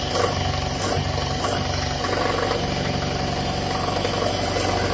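Electric hand mixer running steadily, its beaters whipping cream mixed with pineapple jelly crystals in a glass bowl, with a few brief ticks in the first two seconds.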